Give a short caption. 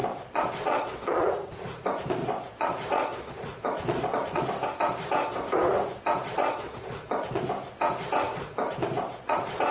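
Two men laughing in short, breathy bursts, with a few louder laughs breaking out among them.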